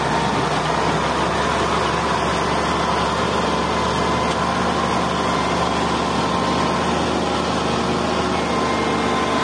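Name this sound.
wheel loader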